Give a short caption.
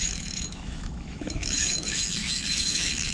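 Spinning fishing reel being cranked to retrieve a lure: a steady whirring hiss with a thin high whine, broken by short pauses now and then.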